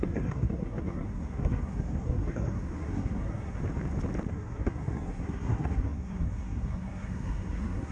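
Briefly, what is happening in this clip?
Steady wind rumble on the microphone of a camera riding along on a road bicycle, mostly low-pitched and continuous.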